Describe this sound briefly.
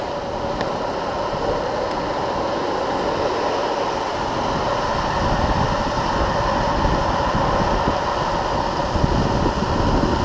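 Wind rushing over the microphone together with the rolling roar of longboard urethane wheels on asphalt at speed.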